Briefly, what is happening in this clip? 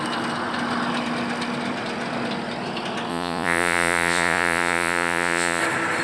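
Heavy farm machinery running steadily: a forage harvester and tractor engines working as maize is chopped and loaded into a trailer.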